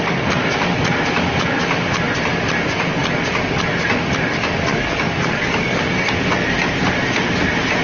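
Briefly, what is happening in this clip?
Paper bag making machine with online patching and half punching running at production speed, 120 bags a minute: a steady mechanical running noise with a fast, even clatter.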